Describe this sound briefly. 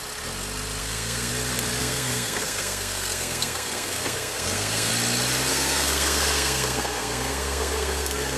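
Jeep Cherokee (XJ) engine revving up and falling back again and again under load as the 4x4 crawls over a steep, rutted off-road bank, with a few sharp knocks from the vehicle striking the ground.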